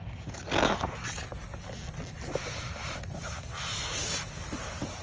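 Glossy pages of a large art book being turned by hand, paper rustling and sliding: a brief louder rustle about a second in, then a longer one about three to four seconds in.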